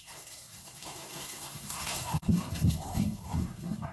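Puppies play-wrestling on a tile floor, with dog noises and scuffling. From about halfway there is a quick run of several low thumps.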